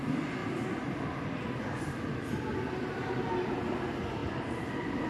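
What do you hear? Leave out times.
Seoul Subway Line 5 train pulling into an underground station, its cars running past behind the platform screen doors with a steady running noise that swells slightly as it comes in.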